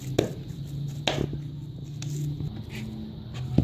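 Oiled hands kneading soft dough in a bowl: several short, soft slaps and squishes a second or so apart.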